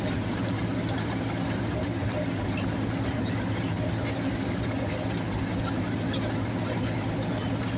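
Outboard motor running steadily, pushing a small aluminium boat through the water, with an even hum that holds one pitch throughout.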